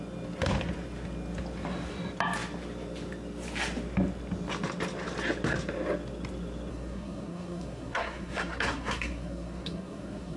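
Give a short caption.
Irregular clinks, taps and knocks of a utensil and bowl against a baking dish as marinated fish and sliced vegetables are spooned into it, coming in scattered clusters over a steady low hum.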